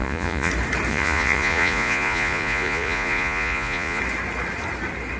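Large crowd cheering and applauding: a steady din that swells about half a second in and eases off near the end, with a few sharp knocks.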